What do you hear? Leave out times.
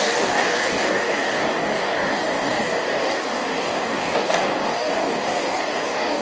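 Saxon VI K class narrow-gauge tank locomotive 99 1715-4 pulling away with its train.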